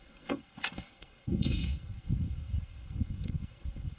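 Two sharp clicks of a car door handle and latch, then a short hiss about one and a half seconds in, followed by uneven low knocking and rumbling of handling close to the microphone.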